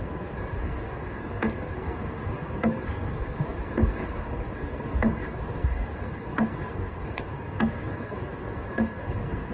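Knife blade clicking against a hard tabletop as something is cut on it, a sharp single tap about every second, eight in all.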